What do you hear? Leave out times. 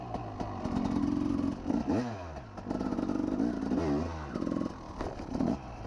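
Dirt bike engine being ridden.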